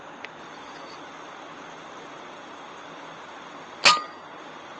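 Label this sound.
air rifle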